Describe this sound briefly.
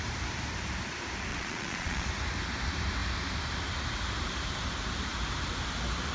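Steady outdoor rushing noise, with wind buffeting the microphone in an uneven low rumble.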